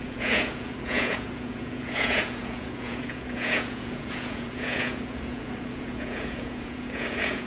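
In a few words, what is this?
noodle slurping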